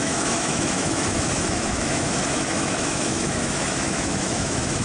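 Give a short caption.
Rescue helicopter running on the ground with its main and tail rotors turning: a steady turbine and rotor noise with a strong high hiss.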